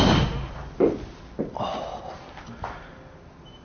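A driver striking a golf ball off a tee on a full-effort swing of about 111 mph club speed: one loud, sharp crack with a short ringing tail. About a second later comes a dull thud as the ball hits the simulator screen, followed by a few faint soft knocks.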